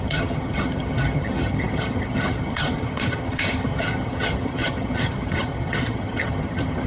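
Light plastic clicks and ticks as a white threaded plastic fitting is turned by hand into the union at the base of a calcium reactor. The clicks come about twice a second, with three sharper ones about halfway through.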